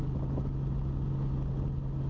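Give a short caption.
Robinson R44 helicopter in steady cruise, its engine and rotor making a constant low drone, heard from inside the cabin with the doors off.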